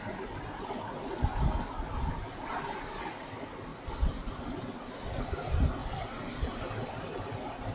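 Surf breaking on a sandy beach, a continuous rushing wash, with irregular gusts of wind buffeting the microphone.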